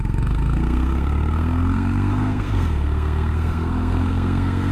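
Honda H'ness CB350's 348 cc air-cooled single-cylinder engine accelerating on the road, its exhaust note rising in pitch. The pitch falls sharply once about two and a half seconds in, then climbs again.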